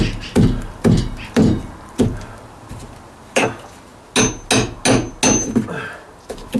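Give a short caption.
A fiberglass-handled claw hammer striking the wood of a rotted plywood-sheathed wall as nails are worked loose to be pulled.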